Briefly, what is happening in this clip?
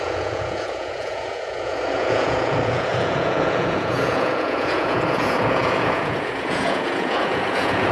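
Diesel dump truck engine running as the truck manoeuvres on loose dirt, its hum swelling and easing.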